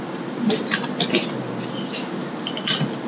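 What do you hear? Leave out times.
Computer keyboard being typed on in short irregular bursts of key clicks, over a faint steady hiss.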